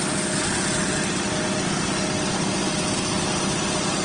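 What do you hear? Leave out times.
GOLDFIST industrial rug washing machine running: electric gear motors drive the conveyor and rotating brushes while water sprays from the nozzles, a steady hum under an even hiss.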